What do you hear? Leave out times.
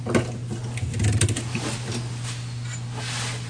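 A screwdriver fastening the screw into a faucet's cross handle: a run of small, irregular clicks and ticks over a steady low hum.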